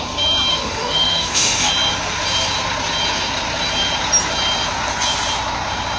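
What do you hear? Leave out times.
A heavy truck's reversing beeper sounding a steady run of short, evenly repeated high beeps over the low, steady running of its engine as the B-double backs up.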